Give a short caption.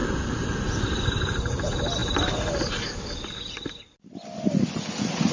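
Doves cooing over and over, with insects trilling steadily in the background.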